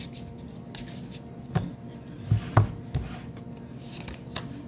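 A deck of cards being shuffled by hand, the cards rubbing and slipping against each other, with a few sharper knocks of the deck near the middle.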